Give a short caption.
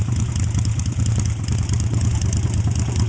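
Yamaha XS1 650 parallel-twin engine, rephased to a 277-degree crank and fitted with a 750 big-bore kit, running on a stand through short cutoff exhaust pipes during its first runs after ignition timing. It runs steadily.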